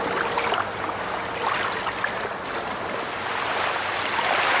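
Ocean surf washing, a steady rushing hiss that swells near the end, with a few faint high chirps.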